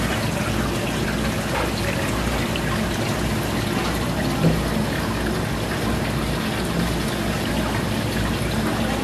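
Steady bubbling and trickling of water in a live seafood tank, its aeration running without pause.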